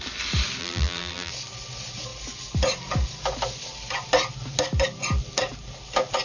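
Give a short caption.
Rice stir-frying in a frying pan, sizzling, with a steel spatula scraping and clicking against the pan as it is stirred.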